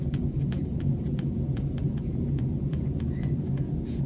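Pen writing by hand on planner paper: a run of faint, quick scratches and small taps as the letters are formed, over a low steady hum.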